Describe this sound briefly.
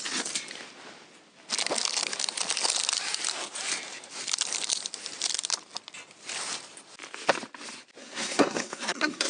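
Rustling and crinkling from camping gear being handled and set up, with scattered clicks and knocks, broken by a few short pauses.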